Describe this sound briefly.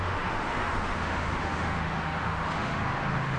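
Jet engines of a Boeing 777-300ER (GE90 turbofans) on final approach.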